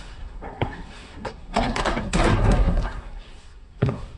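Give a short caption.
Heavy wooden door being opened and banging shut: separate dull thuds and knocks.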